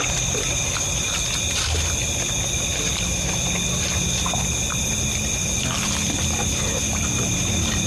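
People chewing and smacking their lips while eating with their hands, with a few soft clicks and smacks. Under it runs a steady high-pitched drone of night insects and a low hum.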